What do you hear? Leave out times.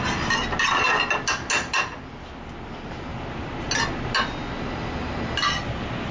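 Chopsticks and a spoon clinking against a ceramic plate and metal tray.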